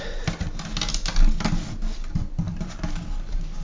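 Binding tape being pulled off, torn and pressed onto the edge of a guitar body to clamp glued wooden binding: a run of irregular small crackles and clicks.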